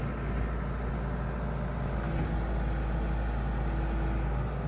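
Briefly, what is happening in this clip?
New Holland skid steer's diesel engine running steadily as the machine works.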